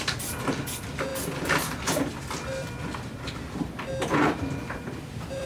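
A patient monitor gives a short low beep about every one and a half seconds, a slow pulse rate of about 40 a minute: the bradycardia found in this patient, heart rate in the 40s. Under it are rustling and handling noises from the blood-pressure cuff and bedding, with a louder short burst of noise about four seconds in.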